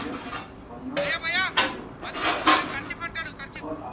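Men's voices shouting and calling out across a cricket field, beginning with a sudden loud cry. Several high, wavering shouts follow over the next few seconds.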